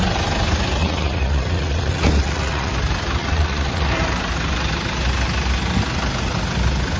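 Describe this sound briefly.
Diesel engine of a 2015 Isuzu 1.9-tonne light truck idling steadily.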